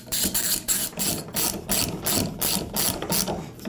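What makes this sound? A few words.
ratchet wrench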